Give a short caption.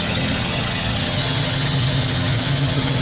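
Chainsaw cutting through a 6x6 wooden post, its motor note sagging in pitch several times as the chain bites into the wood and recovering between bites.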